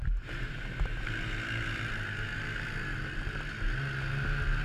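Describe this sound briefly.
Honda TRX90 mini quad's small four-stroke single-cylinder engine racing, its pitch rising and falling over and over as the throttle is worked through corners and straights, with other quads close by. Heard from a helmet camera.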